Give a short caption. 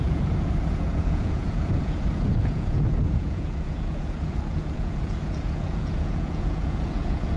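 Heavy marine diesel engines running with a steady low rumble.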